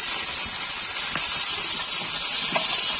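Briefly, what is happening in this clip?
Cooking oil in a flat iron pan over a wood fire: a quiet start with a few light knocks.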